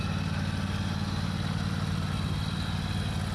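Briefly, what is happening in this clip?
Husqvarna riding lawn mower's engine running at a steady speed while the mower is driven, an even low hum with no change in pitch.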